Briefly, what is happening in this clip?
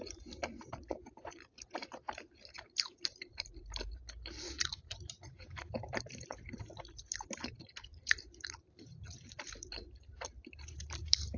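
A person chewing a meal close to the microphone.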